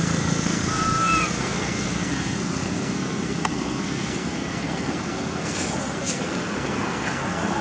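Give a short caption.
Road traffic noise.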